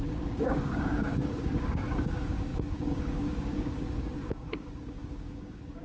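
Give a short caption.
Passenger express train running away down the track.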